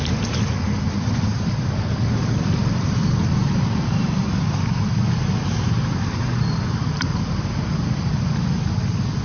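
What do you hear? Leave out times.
Steady low rumble of outdoor background noise.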